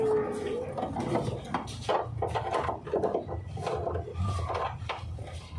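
Irregular clicks, knocks and light rattles of a seat belt and its retractor hardware being handled while being fitted at a car's door pillar.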